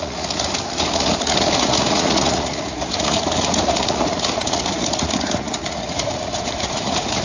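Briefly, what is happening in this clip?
A flock of domestic pigeons cooing together in a dense, overlapping chorus, with many small clicks throughout.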